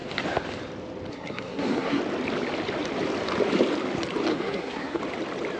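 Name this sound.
river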